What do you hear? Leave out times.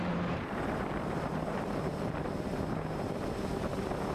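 DJI Phantom quadcopter's four electric motors and propellers buzzing steadily in flight, heard from on board the drone, with a whine that wavers slightly in pitch.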